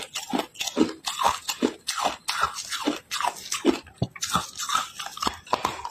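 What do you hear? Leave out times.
Hard ice being bitten and crunched between the teeth.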